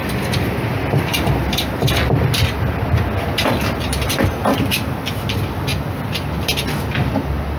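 Scattered light knocks, scrapes and rustles of rock wool insulation being handled and packed into a plywood box around a ventilation fan, busiest in the first half.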